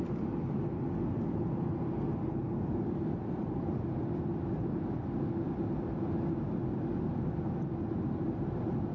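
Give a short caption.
Steady cabin noise inside a Boeing 737-800 in flight: the even rush of airflow and its CFM56 turbofan engines, with a steady low hum running through it.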